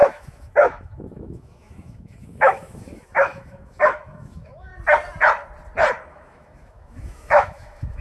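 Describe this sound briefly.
A dog barking repeatedly: about seventeen short, sharp barks at uneven intervals, several of them in quick pairs.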